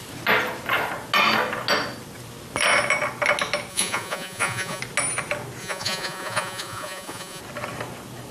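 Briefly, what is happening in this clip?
Steel mill clamping hardware (strap clamps, step blocks and studs) clinking and clanking as it is set in the mill table's T-slots and onto a steel plate to clamp it down. Irregular sharp metal knocks.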